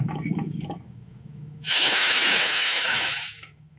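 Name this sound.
gas release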